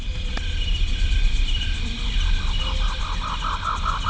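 Outdoor jungle ambience of insects chirring: several steady high-pitched tones, joined about halfway through by a rapid pulsing call of several pulses a second, over a low rumble.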